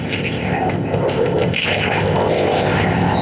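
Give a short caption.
Canada geese honking at intervals.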